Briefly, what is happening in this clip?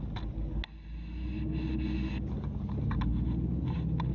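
Jeep engine running at low revs while crawling over rock.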